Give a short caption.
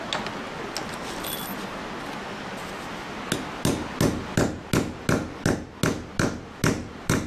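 Hand hammer driving a steel concrete anchor stud into a drilled hole in the floor.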